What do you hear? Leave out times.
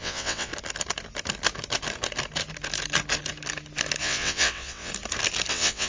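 Crinkling and crackling of a packet of bajji flour mix as it is squeezed and shaken to tip the flour into a steel bowl. The crackles come quickly, one after another.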